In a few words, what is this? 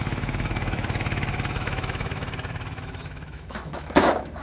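boat engine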